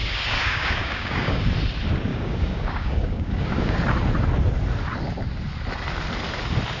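Wind buffeting an action camera's microphone during a fast ski descent, a heavy low rumble, with the hiss of skis sliding and carving on packed snow swelling and fading through the turns, loudest about half a second in.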